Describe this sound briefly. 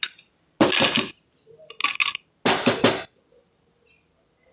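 Softgel capsules rattling inside an amber bottle and spilling out as it is tipped and shaken, in several short bursts.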